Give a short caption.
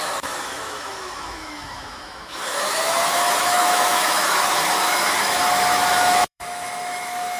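Small electric motor of a handheld disinfectant sprayer running with a steady whine and air rush.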